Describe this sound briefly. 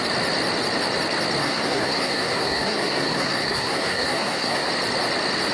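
Steady chorus of crickets trilling, over an even background hiss.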